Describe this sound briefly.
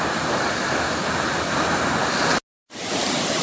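Gulf of Mexico surf breaking and washing up over a sandy beach at the water's edge, a steady wash of waves.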